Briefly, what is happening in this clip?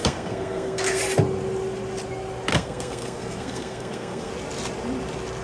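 Metal clanks and knocks of a TurboChef speed oven's tray and paddle as a tray of toasted subs is pulled out.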